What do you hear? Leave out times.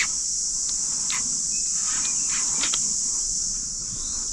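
Outdoor ambience on the water: a steady high-pitched hiss throughout, with scattered small clicks and knocks.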